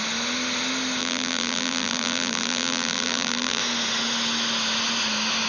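Turbocharged diesel engine of an International Harvester Pro Stock pulling tractor running at full throttle under heavy load as it pulls the sled. The engine note climbs just after the start, then holds high and steady with a slight waver.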